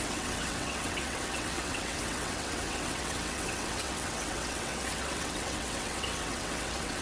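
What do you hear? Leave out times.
Steady hum and rush of hatchery tank equipment: water pumps running and water flowing, with a constant low drone beneath.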